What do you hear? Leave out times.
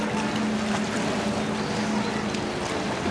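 A boat's motor running with a steady hum.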